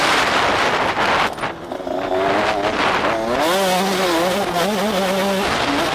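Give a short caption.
KTM 85 SX two-stroke motocross engine revving hard as the bike is ridden over a dirt track, its pitch rising and falling again and again as the throttle opens and closes.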